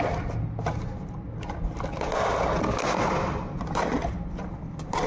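Handling noise from unboxing a smartwatch: a few sharp clicks and taps, with a stretch of rustling packaging from about one and a half to three seconds in.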